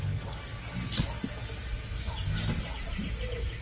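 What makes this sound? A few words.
rooster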